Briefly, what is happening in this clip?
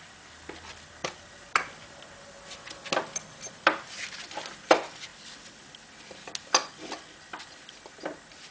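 Irregular metallic clinks and knocks of motorcycle parts and tools being handled as a swing arm is worked into place. The sharp taps come in scattered clusters, with a few louder clanks.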